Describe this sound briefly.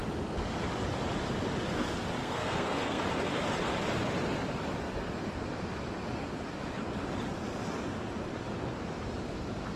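Sea surf breaking and washing over the rocks just below, with wind buffeting the microphone.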